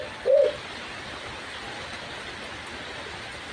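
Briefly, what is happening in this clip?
A caged dove cooing.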